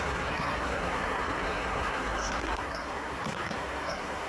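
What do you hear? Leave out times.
Open-field ambience: a steady rushing hiss with a few short, high bird chirps and scattered faint clicks.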